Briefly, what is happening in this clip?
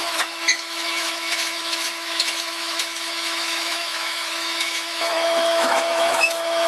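Excavator with a hydraulic concrete crusher attachment breaking up a reinforced concrete staircase: a steady hydraulic whine with scattered cracking and crunching of concrete.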